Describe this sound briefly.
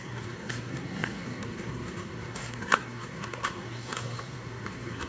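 Light, irregular clicks and taps of a Bosch distributor being reassembled by hand, its plastic protector and rotor pushed back into place.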